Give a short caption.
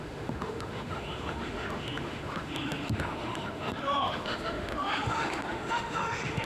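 Voices of spectators and players around a football pitch, with scattered sharp knocks of the ball being kicked.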